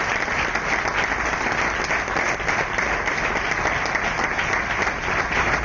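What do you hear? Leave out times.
Audience applauding, a dense, steady clapping from many hands that holds at the same level throughout.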